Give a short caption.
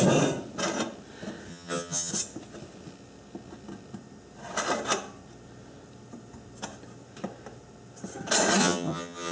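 A pointed metal scriber scratching lines along a steel rule into the non-stick coating of a metal pan, in about five separate scraping strokes. The longest and loudest comes first.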